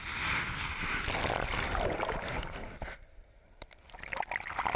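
Shallow surf rushing over and around a camera held at water level, an even wash of water that drops away about three seconds in. Splashing and water sloshing return near the end.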